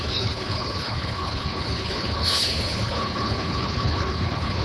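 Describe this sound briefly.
Locomotive-hauled passenger train approaching and passing, its rumble growing steadily louder, with a steady thin squeal from the wheels on the rails.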